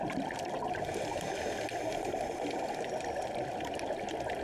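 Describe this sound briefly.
Muffled underwater rushing and bubbling, heard through a submerged camera, with scuba bubbles from divers' exhalations.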